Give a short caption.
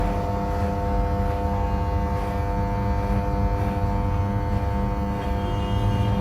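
Corded electric hair clipper buzzing steadily as it trims a beard under the chin.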